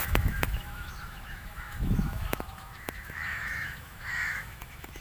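Crows cawing a few times, harsh calls at the start and again about three and a half and four and a half seconds in. Under them is a low rumble that swells about two seconds in, with a few sharp clicks.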